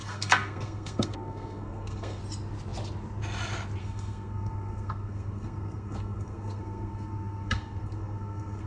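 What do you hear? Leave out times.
Scattered clinks and clatters of kitchenware: a metal baking tray, a spatula and a ceramic plate knocking together while food is served.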